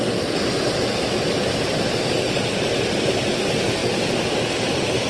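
Small creek cascade: water pouring over a low ledge and rushing steadily.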